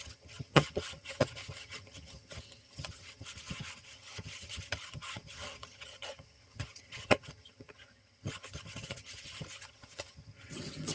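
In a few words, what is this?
wiping cloth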